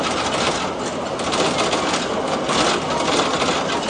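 Cabin noise of the Sonic limited-express electric train running on the line: a steady rumble with light clicking and rattling from the wheels passing over the track.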